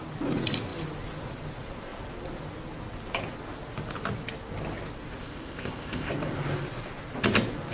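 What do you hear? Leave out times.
A small screwdriver and tiny M2×5 machine screws clicking and ticking against a robot's metal chassis as a camera mount is screwed on. Scattered light clicks.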